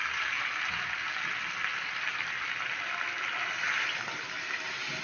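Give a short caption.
Water poured from a metal vessel into a karahi of fried-down chicken and potatoes to make the gravy.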